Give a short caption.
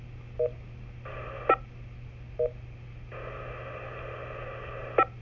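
Kenwood two-metre FM transceiver's receiver on the 147.105 repeater.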